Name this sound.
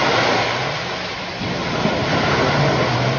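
ocean waves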